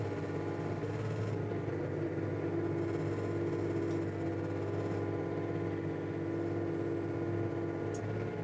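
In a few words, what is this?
mini excavator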